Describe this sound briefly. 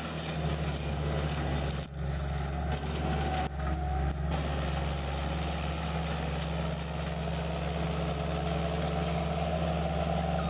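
Tracked skid steer's diesel engine running hard, driving a Brown Brontosaurus forestry mower head that shreds saw palmetto and brush.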